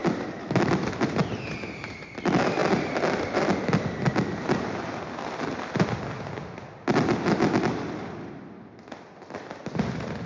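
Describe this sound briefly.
Mascletà by Pirotecnia Caballer: a dense, unbroken barrage of firecrackers (masclets) going off in rapid succession, with whistling fireworks giving falling whistles over and over.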